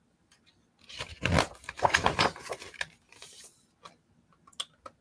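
Pages of a picture book being turned by hand: a paper rustle starting about half a second in and lasting a couple of seconds, then a softer rustle and a few light clicks of the book being handled.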